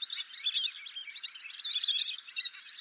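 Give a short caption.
Lesser whistling ducks calling: many shrill, high whistles overlapping in dense bursts with short gaps between them.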